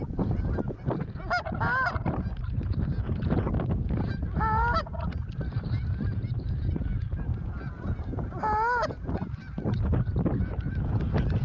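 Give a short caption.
A flock of geese honking in flight, many calls overlapping.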